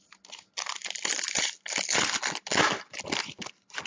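Plastic-foil wrapper of a hockey trading card pack being torn open and crinkled as the cards are pulled out. The crackling starts about a second in and is loudest past the middle.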